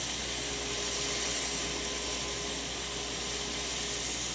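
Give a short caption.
Steady drone of a Claas combine harvester's engine and machinery running alongside a John Deere tractor as the combine unloads grain through its auger into the trailer.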